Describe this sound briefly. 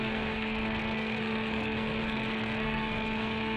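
Zenoah G29RC two-stroke gasoline engine of an RC helicopter, heard from on board, running at a steady high pitch.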